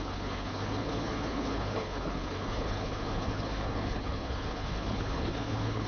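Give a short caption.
2020 Subaru Outback driving over a rutted dirt trail: the engine runs steadily under a low rumble from the tyres and suspension on the rough ground.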